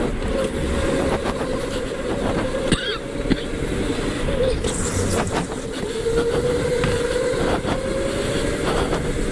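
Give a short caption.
Electric go-kart motor whining steadily over a heavy rumble of the kart on the track.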